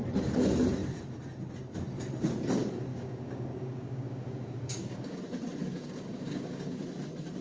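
A metal hotel luggage cart being pushed on its wheels: a steady rolling rumble and rattle, with a few sharp clunks from the frame.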